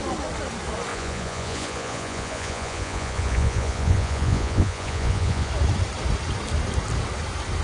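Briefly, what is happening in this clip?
Steady rush of a shallow mountain stream spilling over a small stone cascade, with a low wind rumble on the microphone and faint voices of passing hikers.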